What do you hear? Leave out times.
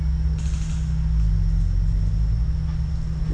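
Steady low rumble on an action camera's microphone.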